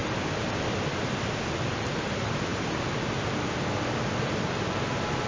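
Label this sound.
noise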